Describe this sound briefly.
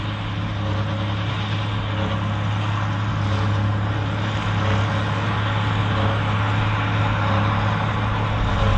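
Ford TW30 tractor's turbocharged six-cylinder diesel engine running steadily under load while driving a New Holland 4860S large square baler, the engine drone growing gradually louder as the tractor comes closer.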